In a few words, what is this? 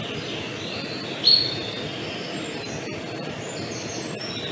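ambience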